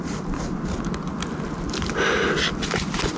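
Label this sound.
breathing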